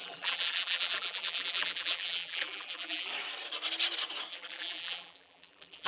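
A hand rubbing carrom powder across a carrom board's playing surface, a fast, dry scrubbing that stops about five seconds in. It is followed by a single sharp knock.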